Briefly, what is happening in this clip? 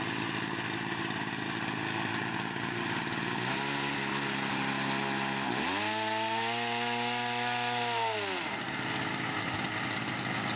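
Small engine of a radio-controlled flex-wing drone running with its rear pusher propeller, a steady loud buzz.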